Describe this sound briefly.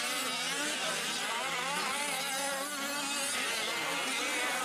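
Several 1/5-scale gas-powered RC off-road trucks racing, their small two-stroke engines whining and revving up and down over one another.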